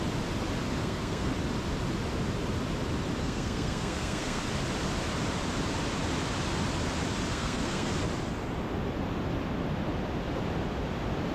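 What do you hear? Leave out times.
Steady rushing of a flooded, rain-swollen river in spate, its whitewater churning over boulders.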